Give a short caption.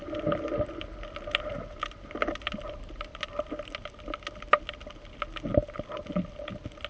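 Underwater sound heard through an action camera's waterproof housing: a muffled water murmur with a steady low hum and sharp clicks scattered throughout.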